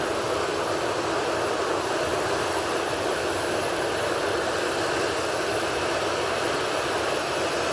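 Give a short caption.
Boeing 737-800's CFM56 jet engines running at low power as the airliner rolls slowly on the wet runway: a steady, even jet roar that neither rises nor falls.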